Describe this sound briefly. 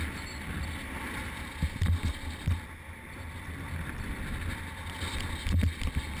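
Snowboard sliding fast over snow, with rushing wind on a helmet-mounted camera, growing steadily louder as the board picks up speed.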